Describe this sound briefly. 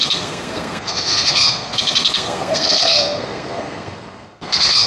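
Burmese shrike decoy-call recording: harsh, chattering shrike calls. A more varied, gliding stretch comes first.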